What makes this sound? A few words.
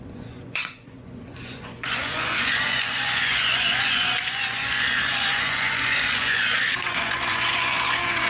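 spice grinder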